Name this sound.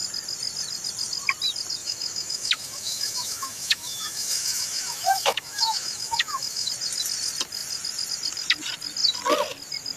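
insect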